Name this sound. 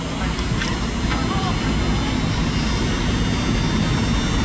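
rumble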